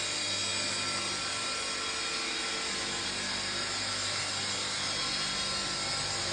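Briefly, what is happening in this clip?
Granite curbstone chamfering and grinding machine running steadily: a constant motor hum under a loud, even grinding hiss.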